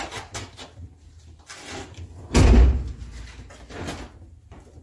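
Knocks and clatter of hand work on the engine's oil filter under a truck, with a quick run of clicks at the start and one loud bang about two and a half seconds in.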